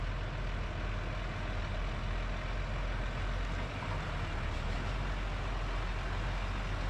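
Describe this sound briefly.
Diesel engine of a New Holland tractor running hard while its high-lift cane cart is raised and tipped to dump sugarcane into a truck box.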